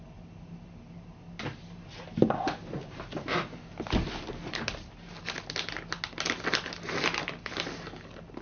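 Plastic bag of grated mozzarella crinkling as it is handled and a hand rummages inside it. It comes in irregular crackles that start about one and a half seconds in.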